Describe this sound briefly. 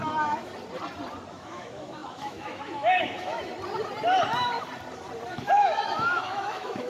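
Players and spectators calling out during a basketball game.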